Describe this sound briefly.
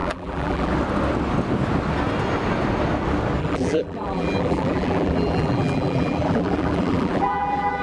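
Busy city street while walking.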